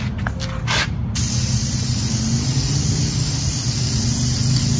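Aerosol can of Dupli-Color vinyl and fabric spray paint spraying in a continuous hiss. The spraying starts about a second in, after a few sharp clicks. A low hum runs underneath and grows louder near the end.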